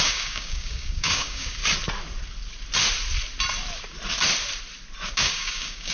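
Repeated sharp impacts, about one a second and slightly irregular, over a steady outdoor background.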